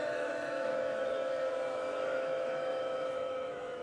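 Voices at a Muharram mourning recitation holding one long, steady lament note together at several pitches at once. The sound eases off slightly near the end.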